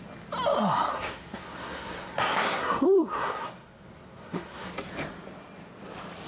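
Light knocks, clicks and rustling as engine-bay parts are handled, with a short tone that rises and falls about halfway through.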